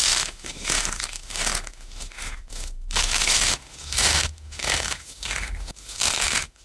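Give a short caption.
Dry bar soap crushed and crumbled between the hands: brittle shavings and chunks crunching in irregular bursts.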